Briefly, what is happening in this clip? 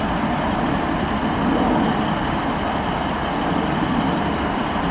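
Class 153 diesel multiple unit pulling slowly away from the platform, its underfloor Cummins diesel engine running with a steady drone.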